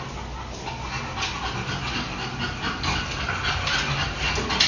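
Several dogs moving about on a tiled floor and wooden pallets: irregular clicking and scraping of claws, with one sharper knock near the end.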